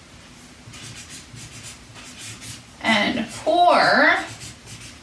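Marker writing on chart paper: faint scratchy strokes, with a woman's voice slowly saying a word or two about two-thirds of the way through.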